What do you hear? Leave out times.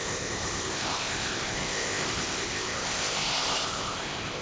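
Handheld hair dryer switched on and running: a steady rush of blown air over a low motor hum, swelling and easing a little as it is moved over the hair.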